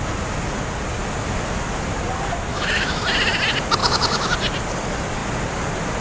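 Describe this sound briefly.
Glacier-fed waterfall inside the mountain, its water rushing steadily and echoing through the rock gorge.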